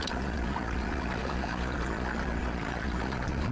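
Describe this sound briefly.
Steady low drone of a running boat engine over the water, with a constant wash of water and background noise.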